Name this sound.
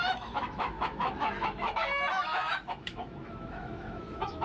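chicken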